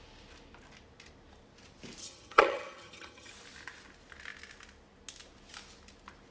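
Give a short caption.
Potting-mix handling noises: soft scrapes, rustles and small taps of a trowel, gloves and plastic pots.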